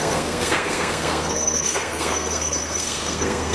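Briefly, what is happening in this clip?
Sawmill machinery running: a steady mechanical rumble from lumber conveyors and transfer chains, broken by repeated sharp clanks of boards and steel.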